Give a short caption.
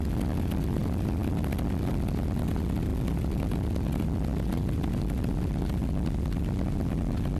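Wind buffeting the microphone of a camera mounted outside on a moving car. It makes a loud, steady low rumble with no clear engine note.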